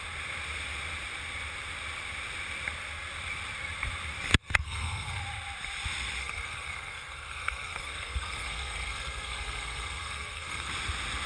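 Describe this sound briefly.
Airflow rushing over the microphone of a camera carried in speed-flying flight: a steady rush with low buffeting rumble.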